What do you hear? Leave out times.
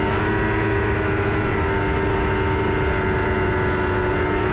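Polaris racing snowmobile's two-stroke engine running steadily at moderate speed.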